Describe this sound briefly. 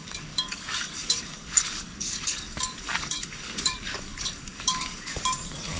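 Small livestock bells clinking irregularly as the animals move, many short ringing strikes.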